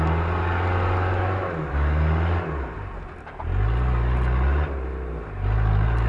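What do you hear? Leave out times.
Off-road 4x4's engine running.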